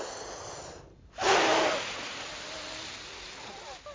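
A breath drawn in, then, about one and a half seconds in, a long, steady blow of air through open lips held against a hanging sheet of newspaper: a breath-control exercise for a wind player, loudest at the start and slowly fading as the air runs out.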